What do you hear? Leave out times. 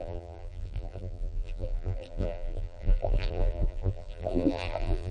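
Muffled underwater sound: a steady low rumble with gurgling water, many short clicks and a few wavering, warbling tones.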